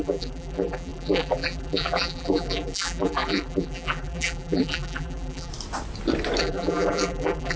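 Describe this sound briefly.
Close-miked chewing and mouth sounds of someone eating soft chocolate-glazed layer cake from a fork, with many short, irregular sharp clicks.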